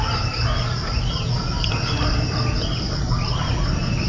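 Outdoor ambience: insects buzzing in a steady high drone while a bird repeats short chirps every half second or so, over a low steady rumble.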